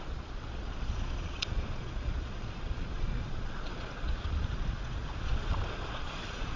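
Wind buffeting the microphone with an uneven rumble, over the steady wash of small surf breaking on shore rocks. A single sharp click sounds about one and a half seconds in.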